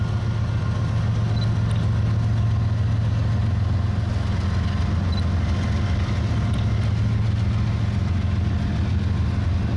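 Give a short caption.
BNSF double-stack intermodal train rolling past with a steady low rumble of wheels on rail.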